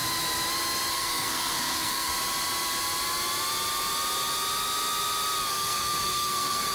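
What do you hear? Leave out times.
FPV quadcopter's electric motors and propellers whining at high throttle, close to the onboard camera, over a steady rushing noise.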